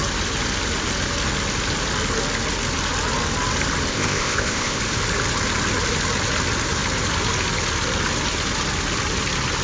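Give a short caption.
Steady rushing noise like running water.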